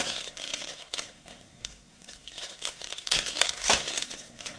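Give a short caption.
Baseball trading cards being handled and sorted into stacks.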